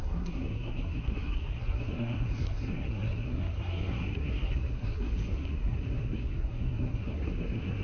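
Wind rushing and buffeting against the microphone of a selfie-stick camera in tandem paraglider flight: a loud, steady rumble, heaviest in the low end.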